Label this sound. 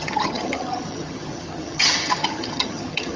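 pouring water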